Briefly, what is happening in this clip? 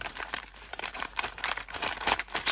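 Plastic zip-lock bags crinkling and paper sheets rustling as they are handled and unfolded, in irregular bursts with short pauses.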